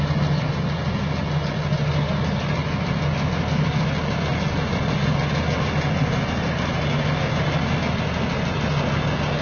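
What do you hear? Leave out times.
John Deere 5045D tractor's three-cylinder diesel engine running steadily under load, driving a tractor-mounted mini harvester as it cuts and threshes standing crop.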